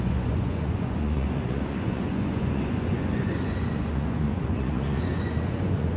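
Steady low rumble of outdoor background noise, with a few faint, short, high chirps.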